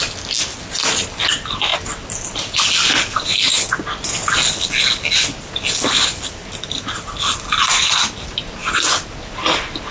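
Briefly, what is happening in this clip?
A person chewing and crunching food close to the microphone: many short, sharp crunches in quick succession, with brief pauses between mouthfuls.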